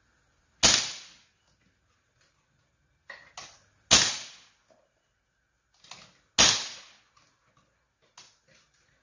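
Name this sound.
BB pistol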